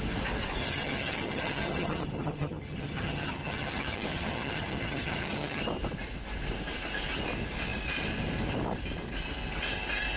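Open freight wagons of a freight train rolling past: a steady rumble of wheels on rail, with repeated clacks as the wheels cross rail joints.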